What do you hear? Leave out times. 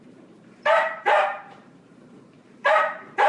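A dog barking in pairs.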